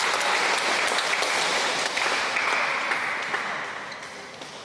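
Spectators clapping at the end of a badminton rally, the applause dying away over the last two seconds.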